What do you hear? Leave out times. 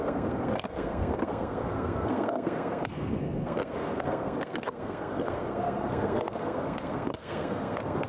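Skateboard wheels rolling on smooth concrete, broken by sharp wooden clacks of the board popping and landing as tricks are done.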